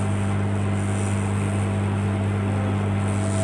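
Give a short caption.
Hot air rework gun blowing steadily with a low hum while heating a diode on an LCD panel's board to desolder it.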